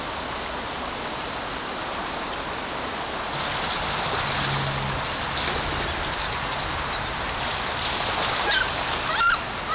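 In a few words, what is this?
stream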